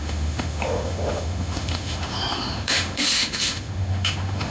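A metal spoon scraping and clinking against a metal serving tray while scooping food, with two sharp clatters about three seconds in.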